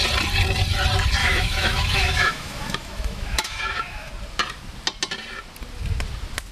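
Dried red chillies, bay leaves and panch phoron sizzling in hot mustard oil in a wok while a spatula stirs and scrapes the pan. The sizzling drops away a little under two and a half seconds in, leaving a quieter stretch with scattered sharp clicks and taps.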